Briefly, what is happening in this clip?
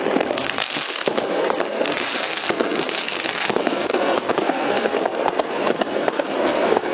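Aerial fireworks going off in a continuous dense barrage: rapid overlapping bangs and crackle with no pause.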